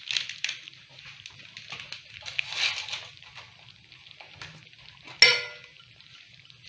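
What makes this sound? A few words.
simmering curry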